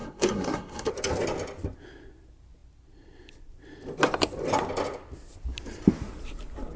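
Hands working an old steel brake hard line through a crowded engine bay: intermittent clicks, taps and scrapes of the metal line against hoses and parts, with rustling of a sleeve. A brief lull comes about two seconds in.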